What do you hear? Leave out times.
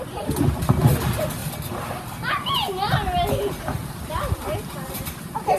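Children's voices calling out and squealing at play, with low thumps from bouncing on a trampoline mat scattered through.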